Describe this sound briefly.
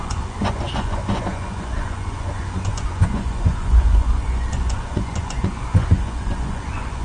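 Scattered clicks of a computer mouse and keyboard, irregular and spread throughout, over a steady background hum.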